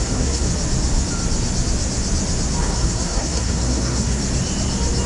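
Crickets chirping steadily in a dense chorus, with a low rumble underneath.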